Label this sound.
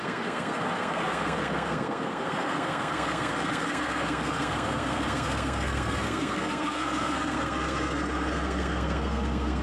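diesel locomotive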